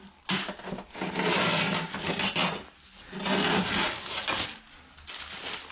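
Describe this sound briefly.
Plastic wrapping and packing material crinkling and rustling in uneven bursts as wood stove parts are pulled out of their bags, with a few sharp knocks as the parts are handled.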